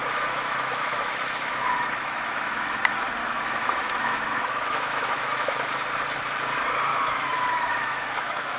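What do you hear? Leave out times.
Off-road vehicle engine running under load and revving, its pitch climbing and falling as the throttle is worked.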